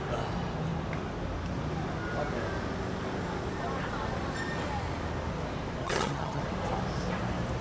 Ln., Tonghua St., 大安區 - Around the corner
in a small alley, Just after the temple festival, traffic sound
Zoom H4n + Rode NT4
Taipei City, Taiwan, 13 February